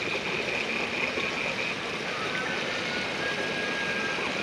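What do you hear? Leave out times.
Outdoor ambience of a flooded rice paddy: a steady high chirring that pulses rapidly, over a constant hiss, with a few faint short chirps now and then.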